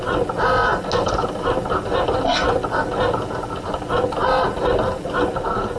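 Cricut Joy cutting machine running with its foil transfer tip, its motors moving the tool and mat to press foil onto a tag: a string of short whirring motor tones that start, stop and change pitch as it moves.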